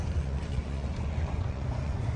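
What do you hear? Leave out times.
Steady low rumble of an idling boat engine, with some wind on the microphone.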